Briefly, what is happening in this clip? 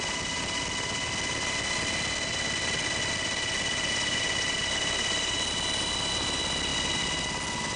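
Helicopter cabin noise in steady flight: a constant rush of rotor and engine with a steady high whine over it, unchanging throughout.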